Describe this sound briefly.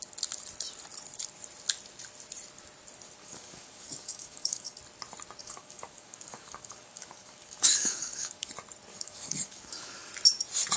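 Dachshund chewing and gnawing at her own ear.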